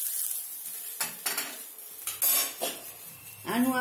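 A fading sizzle as hot ghee and milk soak into coarse gram flour, then a few sharp clinks and scrapes of metal utensils against a steel pot as the mixture is stirred, the loudest about two and a half seconds in.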